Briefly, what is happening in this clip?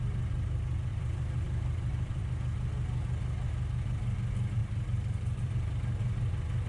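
A heavy vehicle's engine running steadily under load while its reversing alarm beeps at an even pace.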